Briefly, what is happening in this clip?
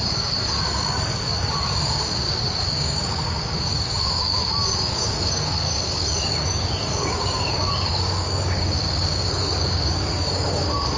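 A steady insect chorus.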